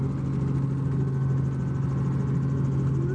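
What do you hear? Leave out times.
Helicopter engine and rotor running steadily and loudly, heard from aboard, with a strong low hum under it, as the helicopter goes from the pad into flight.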